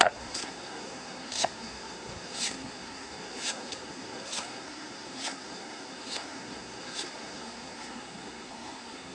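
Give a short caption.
Knife chopping green onions and garlic on a wooden chopping board.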